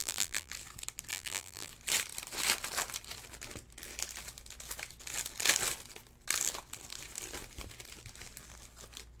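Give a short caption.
Foil wrappers of 2017 Donruss Elite Football card packs crinkling and tearing as they are peeled open by hand, in irregular bursts with several louder rips spread through.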